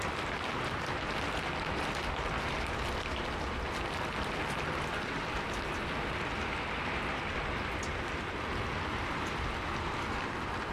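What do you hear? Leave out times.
Steady rain falling on a lake surface and the shore, with many small individual drop hits ticking through the even hiss of the rain.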